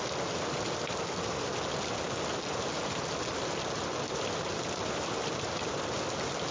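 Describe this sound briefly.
Steady rain falling, an even hiss with a few separate drops ticking now and then.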